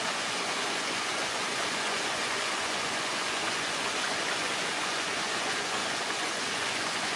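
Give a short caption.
Shallow forest stream flowing over rocks: a steady, unbroken rush of water, bright and hissy, with little deep rumble.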